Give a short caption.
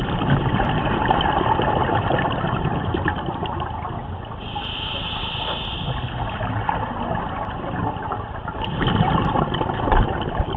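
A scuba diver breathing through a demand regulator underwater.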